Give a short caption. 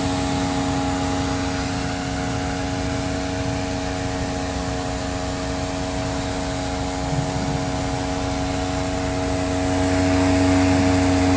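Small electric motor spinning the lift fan of a homemade model hovercraft, making a steady whirring hum as it blows air into the skirt.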